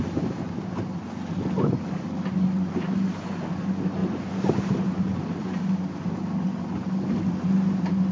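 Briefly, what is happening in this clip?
Small motorboat's engine running steadily under way, with wind on the microphone and water splashing against the hull.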